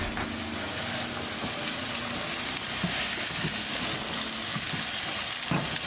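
Raw ground-beef burger patties sizzling steadily in hot grease in a frying pan, with a couple of short knocks near the end.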